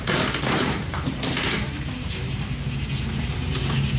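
Power wheelchair driving: a low steady motor hum, with a few soft knocks and rustles in the first second and a half and one more about three seconds in.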